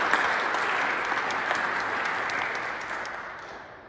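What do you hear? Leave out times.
Congregation applauding in a large church: clapping that starts at once, holds steady.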